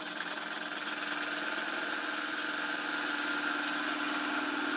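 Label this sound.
CNC router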